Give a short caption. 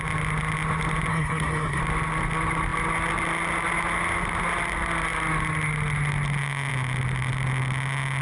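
Onboard sound of a 100cc two-stroke kart engine at racing speed, its pitch climbing as it accelerates out of corners and dropping back off the throttle into the next corner, several times over.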